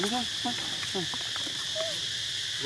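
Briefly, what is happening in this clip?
A steady high drone of insects.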